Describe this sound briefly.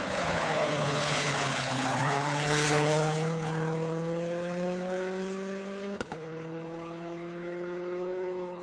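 A World Rally Car's turbocharged four-cylinder engine driving hard through a tarmac bend. The engine note dips as it slows for the corner.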